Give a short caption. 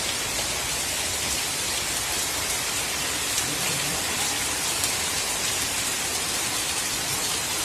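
Steady rain falling on paved ground and rooftops, an even hiss throughout.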